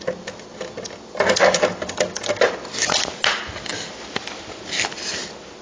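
Small 3D-printed plastic model pieces being handled and pressed together: a run of light plastic clicks and rattles, with the sharpest click a little after three seconds in.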